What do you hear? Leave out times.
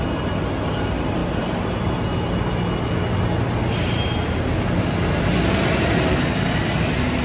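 Hybrid city bus in motion.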